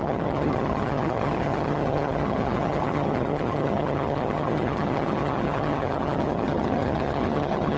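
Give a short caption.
Miniature ride-on train running on its track, a steady continuous running noise.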